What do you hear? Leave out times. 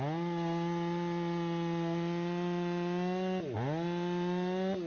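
Stihl 500i fuel-injected two-stroke chainsaw running at full throttle, cutting into a wooden stump with a square-ground semi-skip chain.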